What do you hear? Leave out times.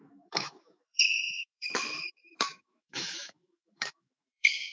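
Badminton shoes squeaking on a sports hall floor as a player moves around the court, with sharp racket hits on the shuttlecock in between: about three squeaks and three clean hits. Each sound starts and stops abruptly, as if gated.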